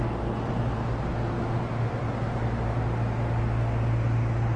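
Steady low hum with an even rushing noise above it from a subway train standing at an underground platform with its doors open, its onboard equipment running.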